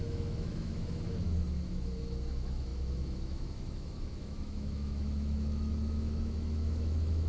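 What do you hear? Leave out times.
City bus engine and road rumble heard from inside the passenger cabin while the bus drives along. The engine note climbs and drops several times, and the deep rumble swells in three long stretches.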